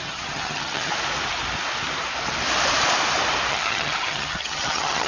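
Wind buffeting the microphone over lapping sea water, with a louder swell of washing noise about three seconds in.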